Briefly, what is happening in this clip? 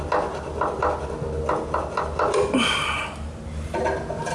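A thin points file rasping between a magneto's contact-breaker points, a string of faint, short, irregular scraping strokes, filing corrosion off the points.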